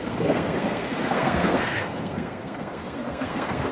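Small sea waves washing onto a sandy shore, with wind buffeting the microphone.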